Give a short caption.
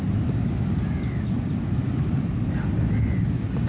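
Wind buffeting the microphone: a steady, irregular low rumble.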